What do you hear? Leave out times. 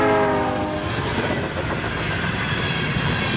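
Freight locomotive's air horn sounds a long chord.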